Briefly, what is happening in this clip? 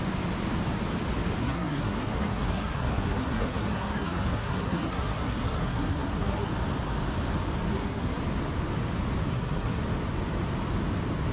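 Steady rush of fast-flowing river water, an even noise with no breaks.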